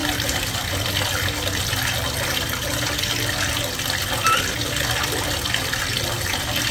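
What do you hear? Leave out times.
Water running steadily, like a tap filling a basin or tub.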